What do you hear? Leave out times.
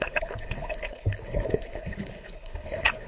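Underwater sound over a coral reef: scattered sharp clicks and crackles throughout.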